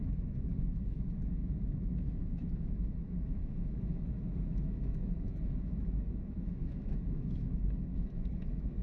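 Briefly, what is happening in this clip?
A car driving along, with a steady low rumble of engine and road noise.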